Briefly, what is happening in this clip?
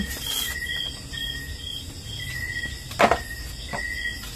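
Crickets chirping in steady, evenly spaced pulses at two different pitches, the higher one pausing now and then.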